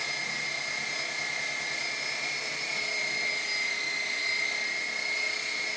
Sound effects > Objects / House appliances
TOOLPowr-Samsung Galaxy Smartphone, CU Sander, Sanding Wood Nicholas Judy TDC
A sander sanding wood.